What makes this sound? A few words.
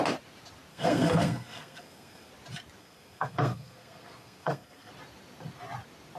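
scraper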